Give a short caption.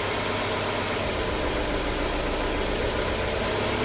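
A four-cylinder car engine idling steadily, with a misfire on cylinder 3.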